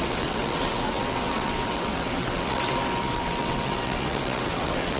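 Tatra T3 tram running along the line, heard from inside the car: a steady rumble of wheels on rail and running gear, with a thin steady whine over it.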